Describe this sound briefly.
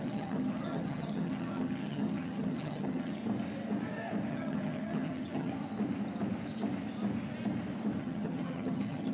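Live sound of a basketball game in an indoor arena.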